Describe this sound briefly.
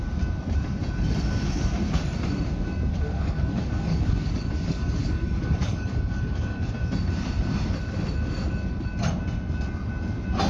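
Freight cars of a slow manifest train rolling past over a grade crossing: a steady rumble of steel wheels on rail with clicking at the joints and a faint steady high tone underneath.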